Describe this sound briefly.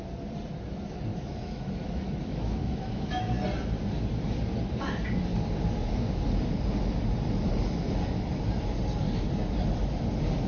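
A CAF Boa metro train pulling away into the tunnel, heard from inside the carriage.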